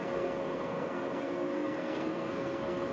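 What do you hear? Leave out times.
JR West 115 series electric train pulling away.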